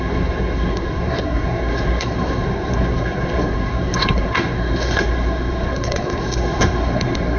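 Small clicks and taps of 3D printer hot end parts being handled by hand, scattered and irregular, with the loudest sharp click a little past the middle. A low steady hum sits underneath.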